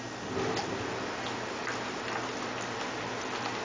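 Siberian Husky chewing and mouthing a soft cupcake: a swell of wet chewing about half a second in, then scattered irregular clicks of teeth and jaws on the food. A steady low hum runs underneath.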